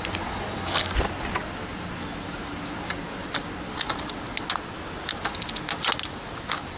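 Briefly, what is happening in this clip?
Steady late-summer chorus of crickets, a high-pitched shrill in two bands, with a scatter of sharp close taps and clicks.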